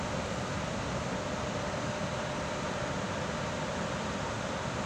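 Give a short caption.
EP1M electric locomotive moving off slowly with a passenger train, its cooling fans blowing steadily with a thin steady whine over the noise.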